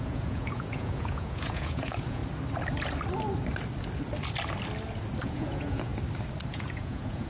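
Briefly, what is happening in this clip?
Insects droning steadily at one high pitch, with scattered splashes and sloshing of water.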